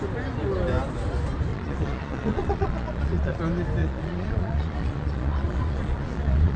Leisure on Île saint Louis. People laughing, eating and drinking on Quai de Bourbon. Binaural recording.